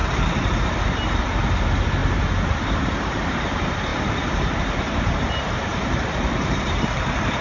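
Steady low rumble of semi-truck diesel engines running at a truck-stop fuel island.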